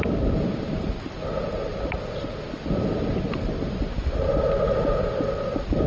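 Muffled underwater rumble of river current heard through a GoPro's sealed waterproof housing, swelling and fading in waves. Two sharp clicks come near the start, about two seconds apart.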